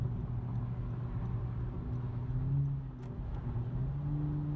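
Car engine droning with steady tyre and road noise, heard from inside the cabin at highway speed. About halfway through the engine note rises, drops briefly, then holds steady at a higher pitch as the car speeds up.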